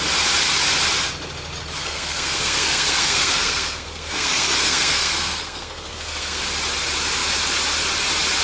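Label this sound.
sand pouring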